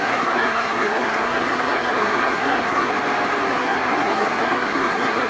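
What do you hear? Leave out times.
Steady, loud drone of running machinery, engine-like, with a few faint held tones that waver slightly in pitch.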